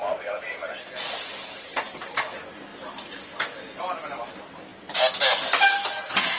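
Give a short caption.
Voices talking in the cab of a slowly moving Dm7 diesel railcar.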